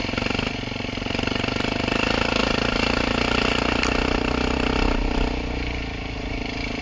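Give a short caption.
Quad bike (ATV) engine running and revving as it rides a rough dirt trail, with clatter over bumps.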